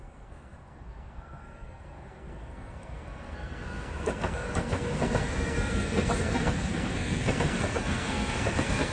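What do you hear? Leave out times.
Locomotive-hauled passenger train with blue České dráhy coaches passing close by: a rumble builds, the wheels clatter over the rail joints, and it fades.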